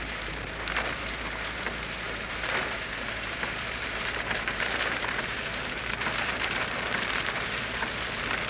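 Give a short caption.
Heavy rain falling on a car's roof and windshield, heard from inside the cabin: a steady hiss with a few brief louder spatters.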